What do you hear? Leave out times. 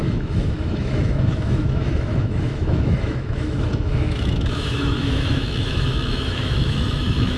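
Wind buffeting a GoPro microphone on a single-speed cyclocross bike being ridden at race pace, with a steady low rumble of tyre and bike noise.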